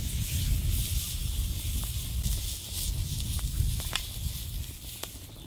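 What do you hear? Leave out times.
Beef tongue sizzling on a heavy steel plate over a wood fire, with a low rumble and scattered sharp clicks.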